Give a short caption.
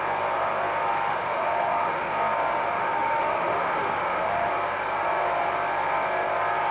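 Steady mechanical drone of workshop machinery running without a break, with several steady tones in it and a few faint clicks.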